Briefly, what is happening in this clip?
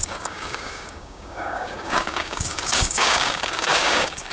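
Footsteps in shallow snow: several uneven steps.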